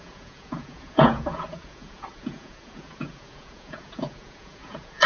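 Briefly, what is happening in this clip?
Small clicks and taps of plastic and metal parts of a BlackBerry Bold 9790 being pried and picked at with a thin pry tool and tweezers.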